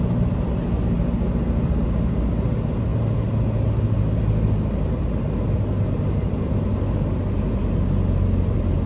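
Light single-engine airplane's engine and propeller droning steadily, heard inside the cockpit over a constant rumble of cabin noise; the engine note drops lower about two and a half seconds in.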